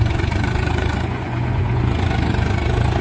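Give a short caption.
Diesel engines of a Swaraj 735 FE tractor and a JCB 3DX backhoe loader running together, the tractor driving past close by with a steady engine hum.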